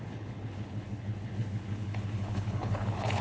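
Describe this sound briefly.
Early-1970s Chevrolet pickup's engine rumbling at low speed, growing louder as the truck approaches.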